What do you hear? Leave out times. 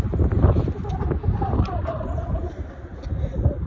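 Wind buffeting the microphone, with a few scattered taps and slaps of a jump rope and sneakers on the court.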